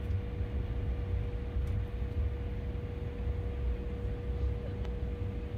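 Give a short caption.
Jet airliner taxiing, heard from inside the passenger cabin: a steady low rumble of engines at idle and rolling wheels, with a constant steady whine over it.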